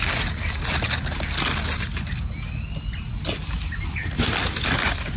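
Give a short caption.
Rustling and light crackling of dry leaves and twigs, in short irregular bursts, as a hand plucks mushrooms from a rotting log and brushes the plants around it.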